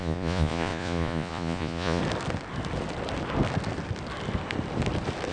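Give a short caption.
Heavy rain and gusting storm wind, the wind buffeting the phone's microphone in a loud, unsteady rush with frequent crackling hits.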